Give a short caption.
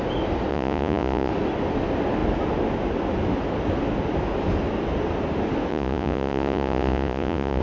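New York City subway car running through a tunnel, heard from inside the car: a steady, loud rumble of wheels on rail and car body rattle, with occasional faint clicks.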